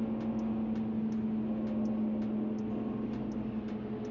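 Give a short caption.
Steady engine and road drone of a small pickup truck cruising at freeway speed, heard from inside the cabin.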